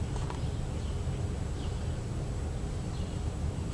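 Outdoor ambience: a steady low rumble with a few faint, short bird chirps scattered through, and a single faint click about half a second in.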